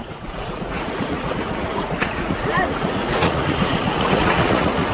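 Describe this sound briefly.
Wind buffeting the microphone over the wash of sea water around a small fishing boat, a steady rushing noise that slowly grows louder.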